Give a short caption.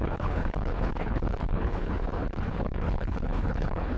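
Motor scooter engine running under way, with a steady rush of wind on the microphone.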